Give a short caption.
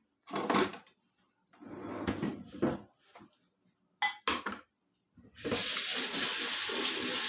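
A few short knife strokes and knocks on a plastic cutting board as a cucumber is trimmed.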